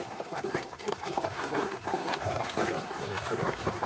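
Water sloshing and splashing in a plastic tub as a hand scrubs a toy car under the surface. The splashes come in quick, irregular strokes.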